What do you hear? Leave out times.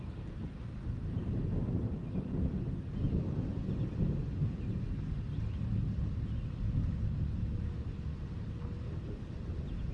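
Thunder over steady rain.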